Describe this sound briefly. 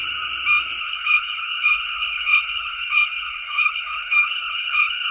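Lined antfrog (Lithodytes lineatus) calling.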